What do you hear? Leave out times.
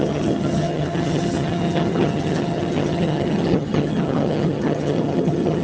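Fukui Railway Series 880 electric train running, heard from the driver's cab: a steady rumble of wheels on rail with clicking over rail joints, and a faint motor whine that rises slowly in pitch as the train gathers speed.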